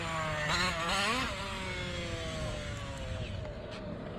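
MCD XR5 1/5-scale RC car's two-stroke gas engine running at speed, with a quick rev up and back down about a second in, then its pitch sliding slowly lower as it eases off.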